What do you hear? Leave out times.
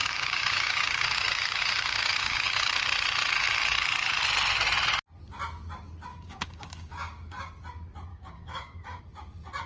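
Small electric motors and plastic gearboxes of RC toy vehicles running, a loud buzzing rattle, in several short clips cut together.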